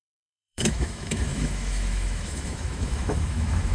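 Low, steady rumble of a truck driving slowly on a sandy dirt street, heard from inside the cab, with a few light knocks. The sound starts abruptly under a second in.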